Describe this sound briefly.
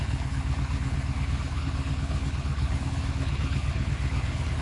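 Stock 2017 Yamaha SCR950's air-cooled V-twin running steadily at idle just after starting.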